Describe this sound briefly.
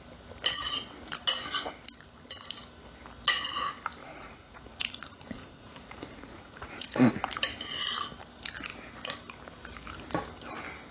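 A metal fork clinking and scraping irregularly on a ceramic plate while someone eats, with chewing and mouth sounds close to the microphone.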